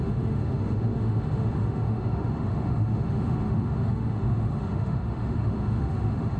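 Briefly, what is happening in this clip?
Steady cabin noise of a Chevrolet Spark cruising at highway speed: an even, low road-and-engine rumble that holds constant throughout.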